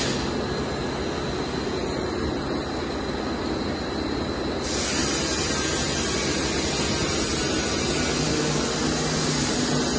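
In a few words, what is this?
hiss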